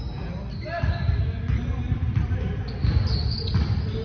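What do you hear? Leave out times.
A basketball bouncing on a hardwood gym floor during play, mixed with players' shouting voices, all echoing in a large gym.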